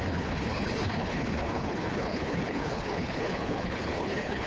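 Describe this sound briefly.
Freight cars rolling past with steady wheel rumble and clickety-clack over the rail joints.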